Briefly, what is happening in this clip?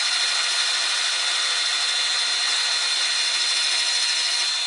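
Metal lathe turning a spinning wheel rim, the cutting tool scraping steadily over the metal with a steady high whine.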